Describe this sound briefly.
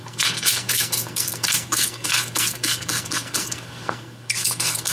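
Hand-pump trigger spray bottle of water misting onto curly hair.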